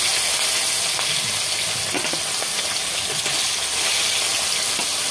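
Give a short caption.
Pieces of rupchanda (pomfret) fish frying in hot oil in a kadai, giving a steady sizzle. The sizzle swells several times as more pieces are laid in, with scattered small crackles and pops.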